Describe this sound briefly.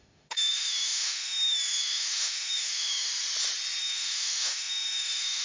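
A click.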